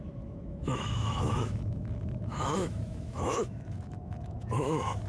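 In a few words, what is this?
man's voice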